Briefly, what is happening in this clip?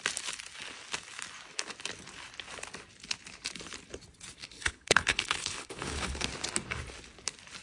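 Blocks of gym chalk crushed and crumbled between the fingers among loose chalk powder: a continuous dry crunching and crackling made of many small snaps.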